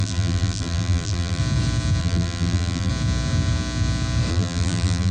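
Steady electrical hum and buzz, as from mains hum in the sound system, with a few faint clicks in the first second and a half.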